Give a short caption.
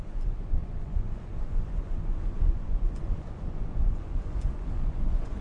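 Wind rumbling steadily on the microphone over the wash of choppy river water past a moving catamaran.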